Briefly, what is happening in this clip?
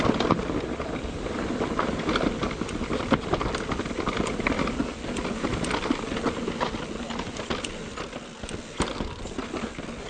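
Mountain bike rolling over a rough trail: a steady rumble of tyres on dirt and stone, with frequent quick rattles and knocks from the bike.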